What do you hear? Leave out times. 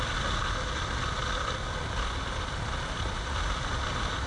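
Yamaha MT-07 motorcycle on the move: its parallel-twin engine running under a heavy, steady rush of riding wind on the camera microphone.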